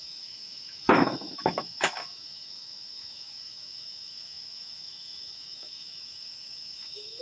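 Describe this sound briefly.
Steady night chorus of crickets and other insects, with several sharp knocks.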